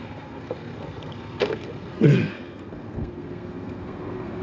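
Hands rummaging in a plastic bait bucket and handling tackle and a shrimp for baiting, with a few light clicks and a short low sound dropping in pitch about two seconds in. Underneath is a steady wash of wind on the microphone, and a faint steady hum joins about two and a half seconds in.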